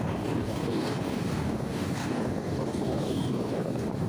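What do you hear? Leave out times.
Steady wind rush on the microphone mixed with motorcycle engine and road noise while riding along in traffic.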